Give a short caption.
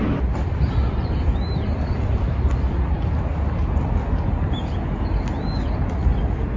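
Small birds chirping now and then in short, arched calls, with faint footsteps on a paved path and a steady low rumble.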